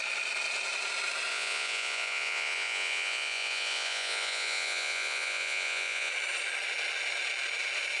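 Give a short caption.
Radio-controlled scale model 966 wheel loader running: a steady mechanical whir from its motors and drive.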